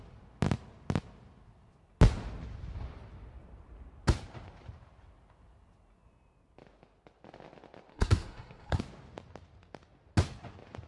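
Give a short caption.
Fireworks display.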